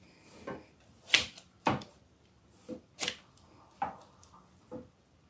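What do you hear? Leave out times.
Kitchen tongs clicking shut and tapping against a metal roasting pan while a rolled meat roast is turned in its juices: a string of separate clicks and taps.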